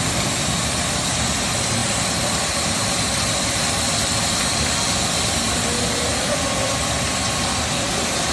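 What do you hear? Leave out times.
Machinery of a snack production line running: a steady, even noise of motors and conveyors with a few faint steady tones, holding the same level throughout.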